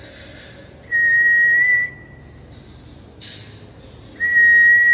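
A person whistling two long, steady high notes about three seconds apart, each lasting about a second, with breathy air noise around them.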